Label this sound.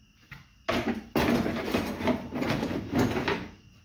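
copper bars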